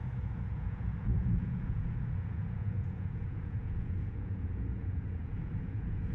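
Steady running noise of an SGP E1 tram under way, heard from inside the passenger car: a low rumble of wheels on rails and running gear, with one louder thump about one and a half seconds in.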